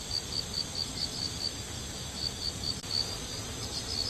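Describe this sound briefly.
Insects chirping: a steady high ringing underneath.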